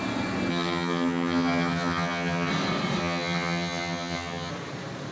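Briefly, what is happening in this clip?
Twin-engine jet airliner climbing out after takeoff.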